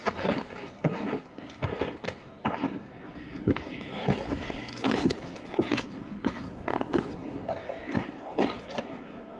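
Footsteps of boots on a stony dirt path strewn with dry leaves, coming as irregular short scuffs and crunches.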